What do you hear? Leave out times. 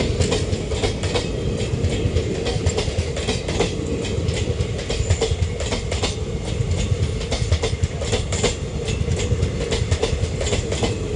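WDP4D diesel-electric locomotive, with its EMD 16-cylinder two-stroke engine, passing close under acceleration.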